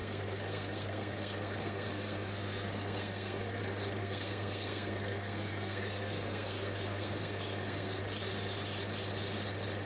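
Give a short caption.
Small metal lathe running, a steady motor hum with a high hiss as the tool cuts a brass bar.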